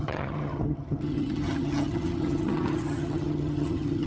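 Jackal 2 armoured vehicle's diesel engine running as the vehicle drives, a steady drone with a humming tone. There are a couple of knocks in the first second. About a second in, it changes to a steadier, higher hum.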